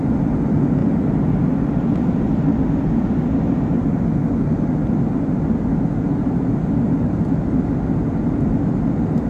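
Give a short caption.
Steady low roar of a Boeing 737 airliner in cruise flight, engine and airflow noise heard inside the cabin.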